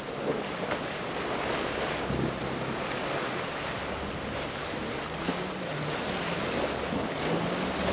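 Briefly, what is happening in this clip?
Wind buffeting the microphone and waves breaking, under the low drone of a Riva 76 Perseo motor yacht's engines as it pushes through rough inlet water, with a few louder splashes.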